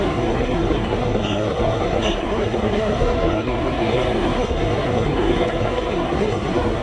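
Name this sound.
diesel locomotive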